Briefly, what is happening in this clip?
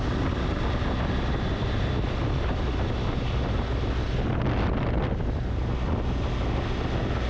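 BMW R1200GS boxer-twin engine running steadily while the motorcycle is ridden along the road, under heavy wind noise on the microphone.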